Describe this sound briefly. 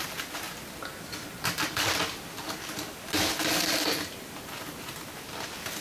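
Steel pu'er pick prying and scraping dry leaves off a compressed 2009 Yiwu raw pu'er tea cake: brittle crackling and crunching in several short bursts, with quieter scratching between them.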